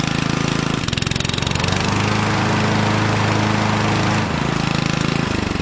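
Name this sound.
lawn mower engine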